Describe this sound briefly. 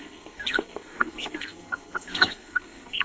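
Female common quail calling over and over.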